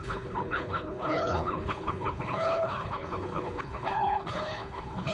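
Domestic chickens clucking again and again from their roost, with several short, higher calls mixed in, while grisons prowl beneath them. A steady hum runs underneath.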